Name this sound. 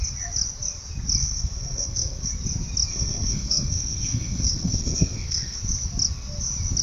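insect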